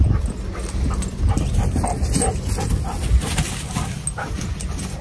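Horse grazing close by, tearing and chewing grass in short crackling clicks, over a low wind rumble on the microphone.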